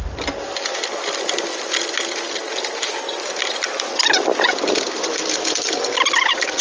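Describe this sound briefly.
Tongue-and-groove pliers clicking and scraping on the rusted hose fitting of a pressure washer pump as it is worked loose to get the hose off, with two short squeaks as the metal turns.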